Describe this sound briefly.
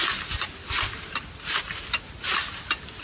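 Hand shears cutting through leafy shrub and grass stems.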